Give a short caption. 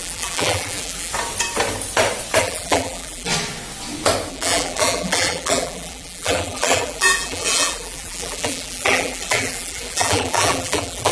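A metal ladle scraping and knocking against an aluminium pot as sliced potatoes and fenugreek leaves are stir-fried, in quick, irregular strokes.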